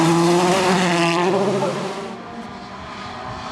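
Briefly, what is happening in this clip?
Volkswagen Polo R WRC's 1.6-litre turbocharged four-cylinder engine revving hard as the car slides through gravel corners, its pitch climbing and falling sharply through gear changes over several passes in a row.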